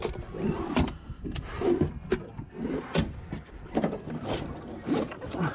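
Gear rummaged in a boat's storage compartments: a drawer and a hatch opened and shut, with a string of sharp knocks and clacks against the fibreglass and a bag being handled.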